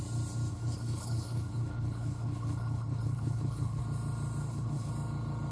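Airbrush compressor running: a steady low hum that pulses about two or three times a second, evening out about halfway through.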